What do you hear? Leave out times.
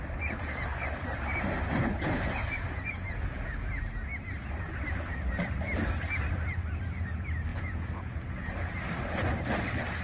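Canada goose goslings peeping: many short, high calls repeating over and over, over a steady low rumble of wind and lapping water. A few short, loud thumps cut in.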